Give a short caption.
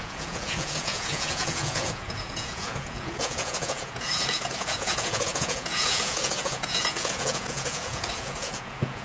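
A wire whisk scraping and stirring dry flour in a ceramic bowl.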